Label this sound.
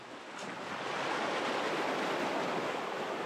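boat wake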